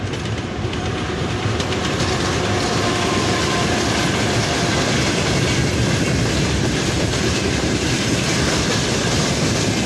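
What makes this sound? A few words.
freight train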